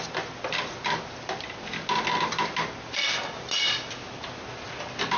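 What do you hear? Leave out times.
Irregular metallic clinks and knocks from hand work on a riding mower's drivetrain, as the drive belt is worked off and the transmission is freed.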